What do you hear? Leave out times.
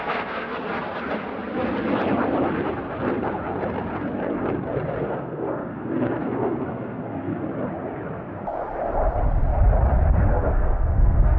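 JF-17 Thunder fighter's single RD-93 turbofan in a display flight.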